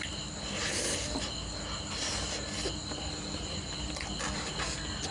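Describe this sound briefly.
Small clicks and two short crackling rustles as charred grilled frogs are picked apart by hand, over a steady chorus of crickets.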